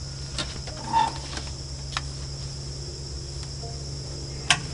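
Steady high drone of insects, with four short sharp clicks and taps of a tool on the tractor's engine as the spark plug wires are worked on; the loudest click comes near the end.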